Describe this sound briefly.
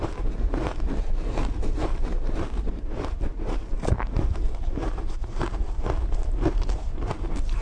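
Shaved ice dusted with matcha being bitten and chewed close to a clip-on microphone.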